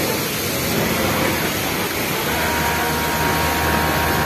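Steady din of a garment factory floor with many sewing machines running. About halfway through, a Yamato industrial flatlock sewing machine starts up with a steady motor hum and runs on.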